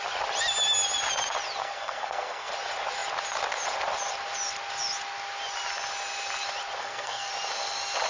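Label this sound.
impact driver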